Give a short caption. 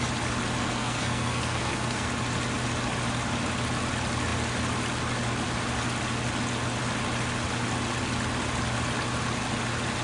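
Garden pond waterfall: water splashing and trickling steadily over stacked rocks into the pond, with a steady low hum underneath.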